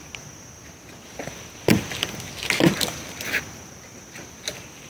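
Dry branches being snapped for firewood: two sharp cracks about a second apart, with a few lighter cracks after them.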